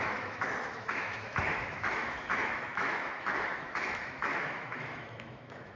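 Table tennis rally: the ball clicking off the paddles and the table about twice a second, each hit ringing briefly in a large hall, the rally ending about five seconds in.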